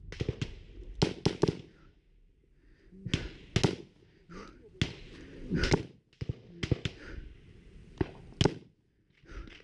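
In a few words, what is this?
gunfire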